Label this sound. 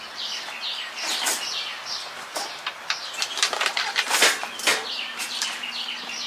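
wood chips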